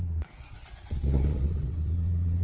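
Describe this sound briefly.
Toyota Cressida's swapped-in 1JZ straight-six idling through its exhaust.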